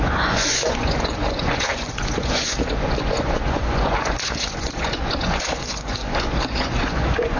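A person slurping and chewing jjajangmyeon, black-bean-sauce noodles, in loud, irregular bursts.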